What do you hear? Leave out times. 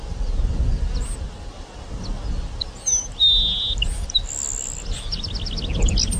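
Grassland sparrow (Ammodramus humeralis) singing.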